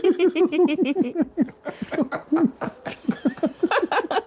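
Hearty laughter: a long run of short ha-ha pulses, about five a second, growing more spaced and gasping toward the end.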